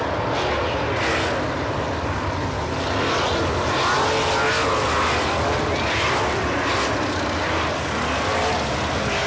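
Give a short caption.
A pack of winged sprint cars racing at speed, their V8 engines running flat out as one loud, unbroken din whose pitch swells and falls as cars go past and back off for the turns.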